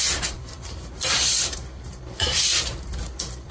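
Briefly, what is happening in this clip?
Soft, slightly sticky bread dough being kneaded by hand on a work surface and gathered with a dough scraper: irregular wet slaps and squishes with the scraper blade scraping across the table, a dozen or so short sounds spread unevenly through.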